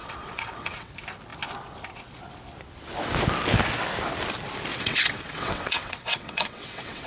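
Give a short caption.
A socket ratchet wrench worked by hand on the underside of the engine.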